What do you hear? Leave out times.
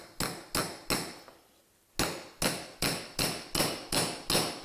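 Small steel hammer tapping a steel roll pin into a drilled hole in a wooden block, driving it home.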